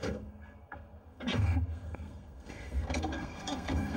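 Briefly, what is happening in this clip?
Cast-iron bench vise being tightened on a small copper terminal blank: scattered metal clicks and knocks.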